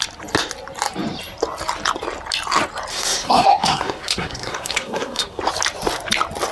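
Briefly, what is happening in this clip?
Two people eating rice and mutton curry with their hands, close to the microphone: wet chewing and lip smacking with many short sharp clicks.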